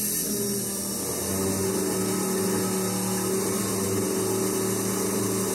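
A truck-mounted fuel transfer pump runs with a steady hum, pumping gasoline through the hose into a mower's tank. The hum sags briefly about half a second in, then steadies.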